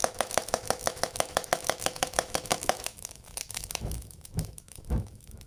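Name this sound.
small motor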